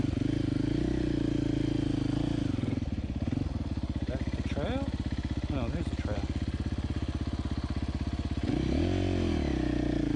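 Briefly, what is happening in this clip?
Husqvarna 501's single-cylinder four-stroke engine being ridden off-road, the revs rising and falling with the throttle.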